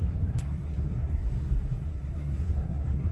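Delivery van driving along, its engine and road noise making a steady low drone. There is a faint click about half a second in.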